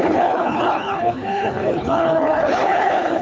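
Crowd of protesters shouting, many raised voices overlapping, with long held shouts near the end.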